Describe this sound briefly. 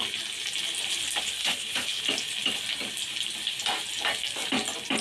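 Oil sizzling steadily in a small iron tempering ladle as crushed garlic and dried red chillies fry, while a steel spoon stirs them with repeated clinks and scrapes against the pan.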